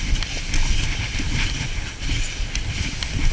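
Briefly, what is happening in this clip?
Snowboard sliding over packed, tracked snow: an irregular scraping hiss of the base and edges with short chattering scrapes, over a low rumble, heard through a GoPro on the rider.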